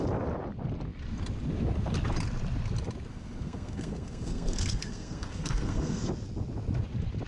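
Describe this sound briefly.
Mountain bike descending a dirt singletrack at speed: wind buffeting the microphone over the rumble of knobby tyres on dirt, with frequent sharp clicks and knocks as the bike rattles over bumps.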